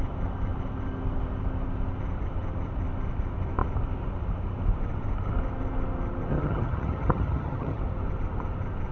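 Small stream rushing steadily over a cascade of white water, a dense rumbling noise. Two faint clicks sound about three and seven seconds in.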